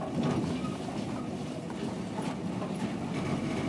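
A vehicle driving slowly along a rough dirt road: a steady low rumble of engine and tyres, with scattered knocks and rattles from the bumps.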